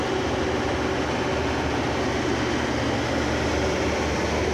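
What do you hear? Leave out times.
Katolight 60 kW standby diesel generator running steadily at constant speed, its five-cylinder John Deere diesel engine humming inside a sound-attenuating enclosure.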